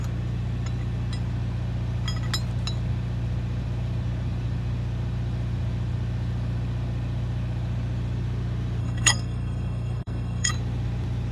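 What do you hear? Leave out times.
Sharp metal-on-metal clinks, like tools and fittings being handled, about a dozen of them scattered unevenly, each with a short ring. They sit over a steady low hum.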